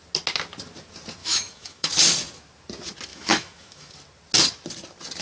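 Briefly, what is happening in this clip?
Thin sheet-metal strips handled on a tiled bench: clinking, knocking and scraping as they slide over one another and over the tile while being gathered into a stack.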